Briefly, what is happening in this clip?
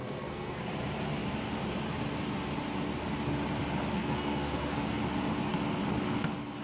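Steady hum of a Hyundai Sonata running, heard inside the cabin: the idling engine with the ventilation fan blowing.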